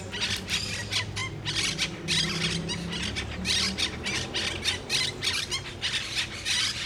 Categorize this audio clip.
Soundscapes > Urban